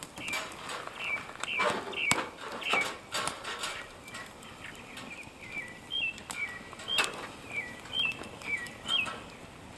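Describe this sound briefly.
Small birds chirping in clusters of short high notes, over scattered knocks and rustles.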